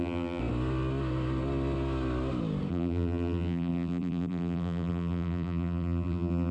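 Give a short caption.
Dirt bike engine under way on a trail.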